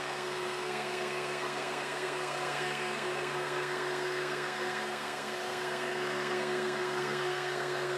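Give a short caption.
Hoover C1403 commercial upright vacuum cleaner running steadily on carpet: a steady motor hum and whine with airflow rush. Its motor is a replacement taken from a Hoover Spirit.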